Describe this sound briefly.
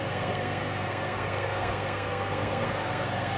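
Steady mechanical hum with several held tones, slowly growing louder, with no animal calls.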